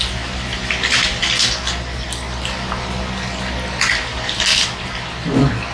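Wet chewing and lip-smacking of people eating burgers close to the microphone: a handful of short, moist smacks at irregular intervals.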